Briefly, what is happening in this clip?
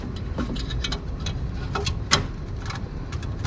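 Scattered small clicks and light rattles of a D1S xenon bulb and plastic headlamp parts being worked into place by gloved hands inside a car's wheel arch, over a low hum.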